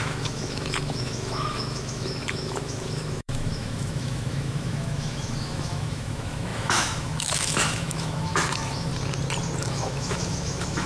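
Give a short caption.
Crisp bites into a deep-fried spring roll, with crunching and chewing.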